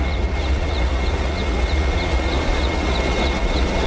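Military helicopter in flight heard from aboard: a steady deep rotor rumble under a constant high whine, with faint light ticks a little over twice a second.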